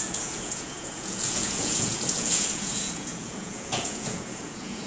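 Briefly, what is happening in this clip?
Cardboard TV box being opened and unpacked: cardboard flaps scraping and plastic packaging crinkling, with a few sharp knocks along the way.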